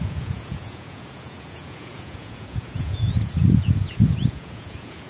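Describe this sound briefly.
A small bird calling faintly.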